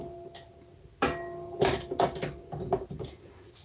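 Light clicks and knocks as a stand mixer's flat paddle attachment is fitted, with the paddle touching the stainless steel mixing bowl. A sharper knock about a second in is followed by a short metallic ring, and a few lighter clicks come after it.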